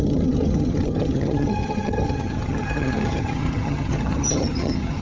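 Wind rumble on the action camera's microphone as a road bike rolls along the road. About two seconds in, a faint steady high-pitched whine is heard for under two seconds.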